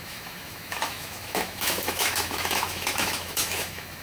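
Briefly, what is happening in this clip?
Plastic snack bag of Regent sweet corn puffs crinkling in short crackles as a hand rummages inside to take out a puff.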